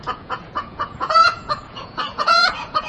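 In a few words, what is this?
chicken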